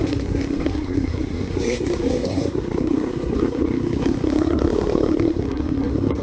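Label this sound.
motorcycle engine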